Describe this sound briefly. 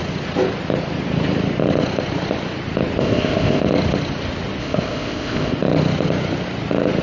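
Domestic cat purring steadily and contentedly while being stroked.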